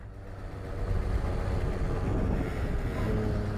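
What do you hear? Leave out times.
Small 50cc two-stroke engines of a Derbi motorcycle and a scooter running steadily while riding, with heavy wind rumble on the helmet microphone.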